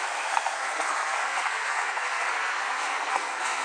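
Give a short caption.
Steady road and wind noise of a car moving at freeway speed, with a few faint knocks.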